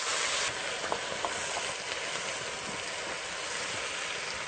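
Freshly added taro-stem pieces frying in hot oil in a kadai, a loud steady sizzling hiss that eases a little about a second in, with a few faint pops.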